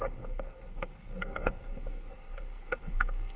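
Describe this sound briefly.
Underwater sound recorded through the camera's housing while swimming over a rocky reef: a constant low rumble of moving water with many irregular sharp clicks and crackles, over a faint steady hum.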